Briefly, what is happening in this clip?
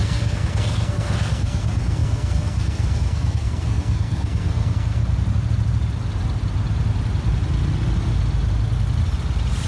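Honda Super Cub motorcycles on the move: a steady, even low rumble of small engines and road travel.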